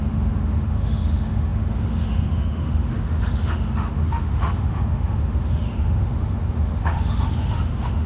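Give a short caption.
Steady high-pitched drone of insects, over a low rumble, with scattered short clicks and brief sliding calls.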